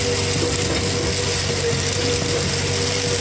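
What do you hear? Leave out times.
Small farm tractor engine running steadily, heard up close from the trailer it is towing, with a few knocks along the way.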